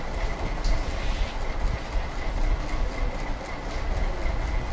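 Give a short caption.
A steady mechanical hum and rumble runs underneath, with scattered light clicks and rustles from handling paper petals and a glue tube.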